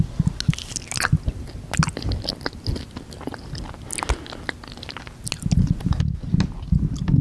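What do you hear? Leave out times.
Close-miked chewing and biting of food held right up to a handheld microphone, ASMR-style: a run of irregular crunchy clicks and mouth sounds, with a few heavier low bumps later on.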